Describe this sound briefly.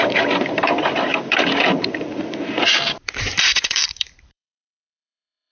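A voice groans, falling in pitch, amid scattered small clicks and clinks.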